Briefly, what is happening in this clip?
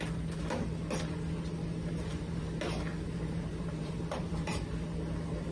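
Spoon stirring in a small stainless saucepan, clinking against the pan in a handful of light, irregular taps, over a steady low hum.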